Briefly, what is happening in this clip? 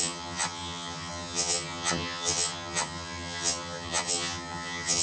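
Computer mouse button clicking.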